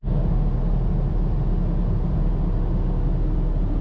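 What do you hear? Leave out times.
Airbus A380 cabin noise in cruise: a steady rush of air over a low rumble.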